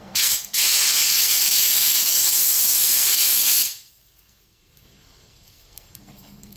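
Compressed-air gun blasting carbon deposits off a soaked engine intake valve: a brief burst, then a steady loud hiss lasting about three seconds that cuts off suddenly.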